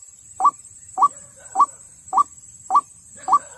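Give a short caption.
White-breasted waterhen call played as a lure.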